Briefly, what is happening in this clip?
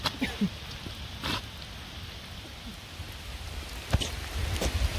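Heavy rain falling, a steady hiss, broken by a few sharp taps.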